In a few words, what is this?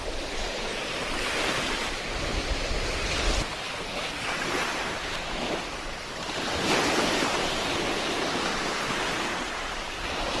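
ocean waves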